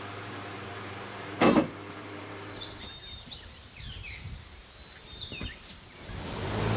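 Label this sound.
SUV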